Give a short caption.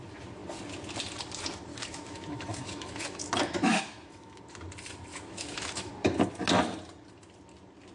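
Kitchen handling sounds: plastic sauce packets crinkling and being snipped open with scissors, and sauce squeezed into a pot. There are a few short sharp noises over a steady background hum.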